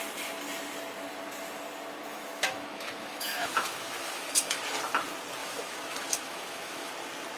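Metal tongs clicking and tapping against a frying pan while spaghetti is tossed in a cream sauce: a handful of light clicks, most of them between about two and a half and five and a half seconds in, over a faint steady kitchen hum.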